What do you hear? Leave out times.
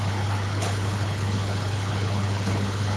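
Aquarium pump running: a steady low electric hum with an even hiss of moving water and air.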